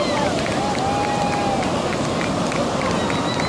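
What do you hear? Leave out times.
Ocean surf washing in.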